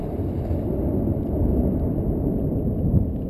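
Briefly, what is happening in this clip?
Air horn sounds two warning blasts.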